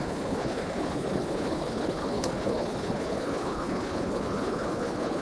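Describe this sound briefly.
Creek water rushing steadily over a small rocky falls and riffle, an even, unbroken rush.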